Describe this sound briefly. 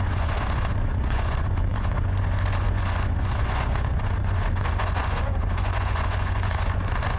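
1975 Chrysler Newport's V8 engine idling loud and steady, heard from a camera mounted on its roof, a constant low rumble.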